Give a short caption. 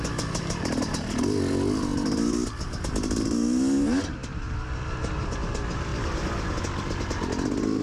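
Dirt bike engine revving up and down over and over as the throttle is worked on an off-road trail.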